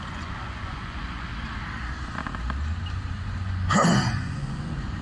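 Ride noise from an electric scooter moving through town: a steady low rumble of wind and tyres, with a low steady hum joining about three seconds in. About four seconds in, a person makes one brief, loud vocal sound that falls in pitch.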